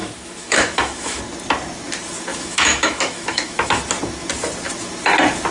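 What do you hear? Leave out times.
Irregular sharp metal knocks and taps, about ten spread unevenly, from steel tools and a bench vise working the fold of a sheet-metal ramrod thimble around its mandrel. Quieter scraping and handling noise lies between the knocks.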